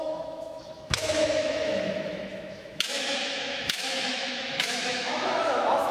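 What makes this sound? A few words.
shinai strikes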